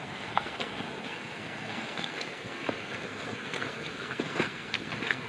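Steady rushing hiss with scattered rustles and crackles of undergrowth and rubbish being handled, the crackles growing busier near the end.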